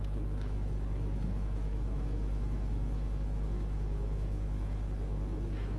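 Steady low hum of a large hall's room tone, with a brief louder sound just before the end.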